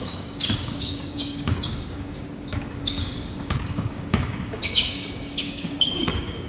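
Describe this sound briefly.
Basketball bouncing on a hardwood gym floor with irregular knocks during play, mixed with short high squeaks of sneakers on the floor.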